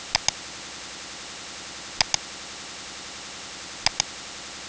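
Computer mouse buttons clicking: three quick pairs of sharp clicks about two seconds apart, over a faint hiss.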